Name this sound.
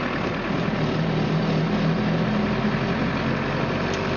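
diesel engine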